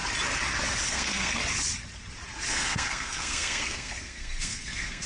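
Surf washing on a sandy, rocky beach, swelling and easing back, with one sharp click about three seconds in as a seashell is set down among the stones.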